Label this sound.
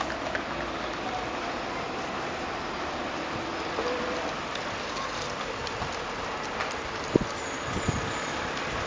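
car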